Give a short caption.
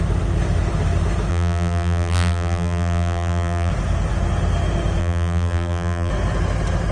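Diesel engines of heavy earthmoving machinery running steadily, with a few sharp knocks.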